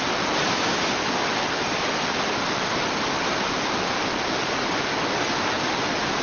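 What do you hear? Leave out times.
Whitewater rapids rushing over boulders: a steady, unchanging wash of moving water.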